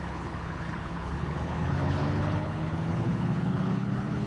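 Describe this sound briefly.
BMW E36 engines revving and accelerating away, several cars one after another, each rising in pitch as it pulls and falling off between gears.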